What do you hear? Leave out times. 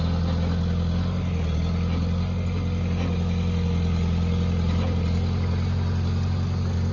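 Diesel engine of a Komatsu D20P bulldozer running steadily with a low, even drone.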